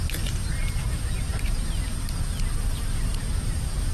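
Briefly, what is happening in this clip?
Steady low wind rumble on the microphone, with a few sharp clicks.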